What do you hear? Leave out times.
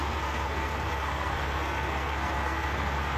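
Detroit Diesel Series 60 engine of a 2001 American LaFrance Eagle tower ladder truck running steadily at idle while the truck's aerial is operated.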